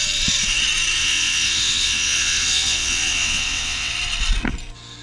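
Zip-line trolley pulleys running fast along a steel cable: a steady, high whirring hiss. It ends with a knock about four seconds in and stops.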